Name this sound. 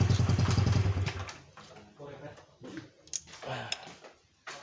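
motorcycle engine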